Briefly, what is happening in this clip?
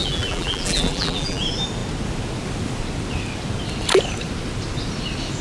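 Riverside outdoor ambience.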